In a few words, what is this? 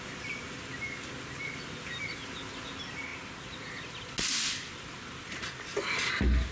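air rifle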